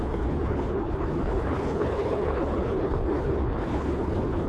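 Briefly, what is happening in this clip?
Steady rush of wind and road noise from a moving motorcycle, with its engine running underneath, unbroken throughout.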